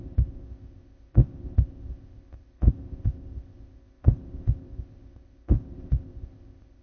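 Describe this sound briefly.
Slow, heavy heartbeat laid over a low hum.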